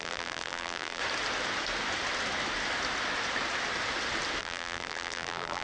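Heavy rain falling steadily, with scattered sharp ticks of drops hitting a nearby surface.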